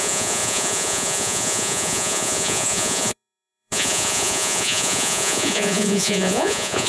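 Tomato and onion masala sizzling steadily as it fries in oil in a kadai, with a spatula stirring and scraping near the end. The sound drops out for about half a second about three seconds in.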